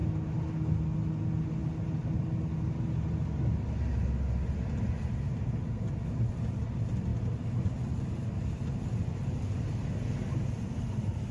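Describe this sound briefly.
Truck engine and road noise heard from inside the cab while driving on a wet highway: a steady low drone.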